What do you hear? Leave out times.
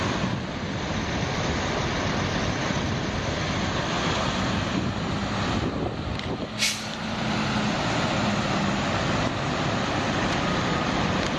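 Freightliner Cascadia semi truck's Detroit Diesel DD15 six-cylinder diesel running, a steady loud drone.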